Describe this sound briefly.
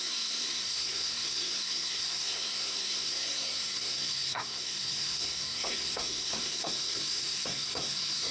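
Ground pork frying in a pan, with a steady sizzle throughout.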